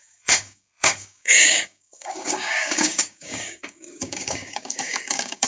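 Spoon stirring a drink in a clear plastic cup, clicking against the cup in quick irregular taps, with two louder sharp clicks about half a second and a second in.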